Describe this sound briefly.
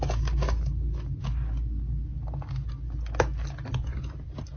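Paper banknotes and plastic budget-binder envelopes being handled during cash stuffing: light rustling with scattered small clicks, over a steady low hum.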